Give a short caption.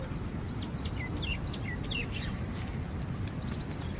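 Small birds chirping in short, quick calls over a steady low background rumble.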